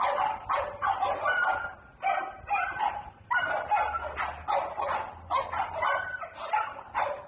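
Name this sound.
dog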